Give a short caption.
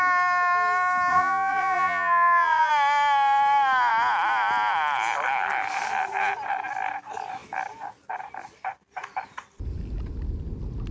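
A man wailing loudly in distress.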